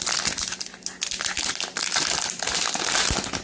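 Foil wrapper of a baseball card pack being torn open and crinkled by hand: a string of irregular crackles, with a couple of louder tears in the second half.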